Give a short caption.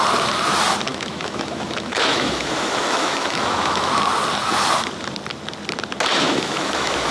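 Rushing, churning water in a ski water-jump landing pool.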